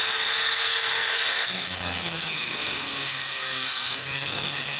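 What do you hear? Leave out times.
Hand-held electric angle grinder cutting into the steel of an old leaf spring, a steady high whine and grinding hiss whose pitch wavers as the disc bites.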